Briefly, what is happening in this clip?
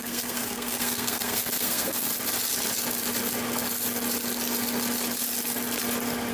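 Plastic cling film crinkling and rustling in irregular bursts as hands handle it, over a steady low hum.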